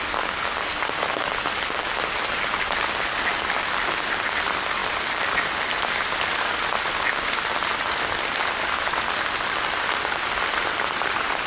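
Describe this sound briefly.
Steady rain falling close to the microphone, a constant hiss with many sharp individual drop hits.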